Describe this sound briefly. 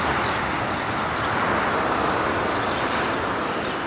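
Airbus A320 jet engines rushing as the airliner decelerates on the runway just after landing, the noise slowly fading as it rolls away.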